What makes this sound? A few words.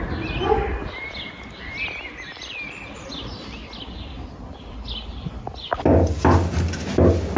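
polishing wheel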